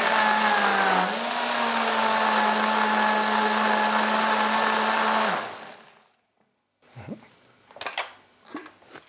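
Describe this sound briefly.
High-speed countertop blender running, blending fruit.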